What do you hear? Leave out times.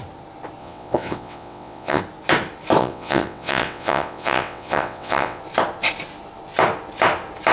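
Kitchen tap running into a bowl of button mushrooms being rinsed, in two spells.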